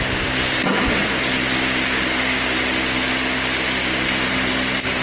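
Handling noises from fitting a plastic protective cap onto a bicycle's front fork for packing: a sharp knock about a second in and a brief rattle of fine clicks about five seconds in, over a steady hum.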